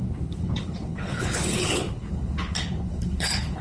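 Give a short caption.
Metal spoon and chopsticks clicking and scraping against a heavy black soup bowl as the noodles are stirred and lifted.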